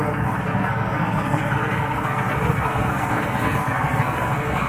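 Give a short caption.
Kubota 5501 tractor's diesel engine running steadily as it powers a straw reaper, with the reaper's machinery running along with it. The sound grows steadily louder as the rig comes closer.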